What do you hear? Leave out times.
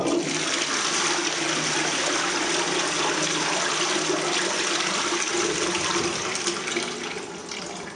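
Toilet flushing.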